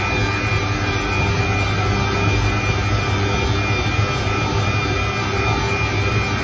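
Electric stand mixer running steadily, its dough hook kneading a sticky bread dough in a stainless steel bowl: a constant motor hum with a thin high whine over it.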